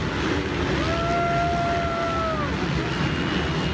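Motocross bikes racing on a dirt track, a dense mix of engine noise; about a second in one bike holds a steady high note for about a second and a half, then falls in pitch.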